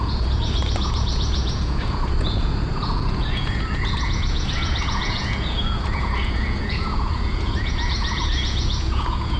桃米里, Puli Township, Nantou County - the morning
Traffic Sound, Chicken sounds, Bird sounds, Water droplets fall foliage
Puli Township, 水上巷, 21 April 2016, 05:27